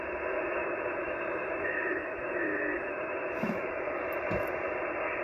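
Icom HF transceiver's speaker giving steady band-noise hiss as it is tuned across the 75-metre phone band with no signals, with brief faint whistles about one and a half and two and a half seconds in. Two soft clicks come near the end.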